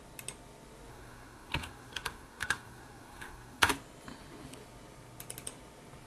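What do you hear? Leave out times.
Computer keyboard being typed on: a dozen or so short, irregular key clicks with uneven gaps between them.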